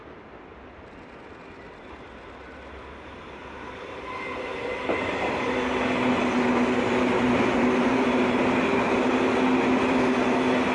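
JR 185 series electric multiple unit passing close by. Its running noise grows louder from about four and a half seconds in and stays loud as the cars go past, with a steady whine over the wheel noise.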